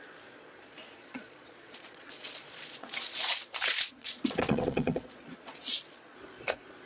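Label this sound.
stand mixer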